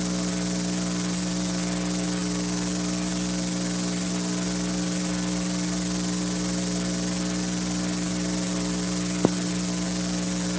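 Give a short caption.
Steady electrical mains hum with a light hiss.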